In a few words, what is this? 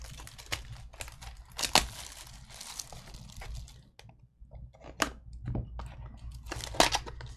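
card pack wrapper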